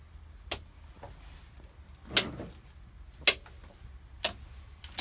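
Toggle switches on an old aircraft's overhead cockpit panel being flicked by hand: about five sharp clicks, roughly a second apart.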